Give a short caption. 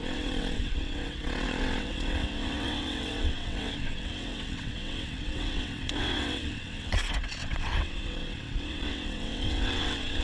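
Honda CRF250F dirt bike's single-cylinder four-stroke engine revving up and falling back again and again with the throttle while riding rough trail, with clattering and a couple of sharp knocks from the bike over the terrain.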